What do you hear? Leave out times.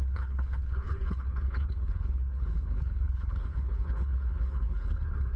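Motorcycle riding in a group, heard from a camera on the bike: steady engine running under heavy wind rumble on the microphone.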